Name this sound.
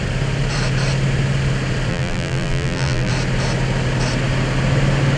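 car engine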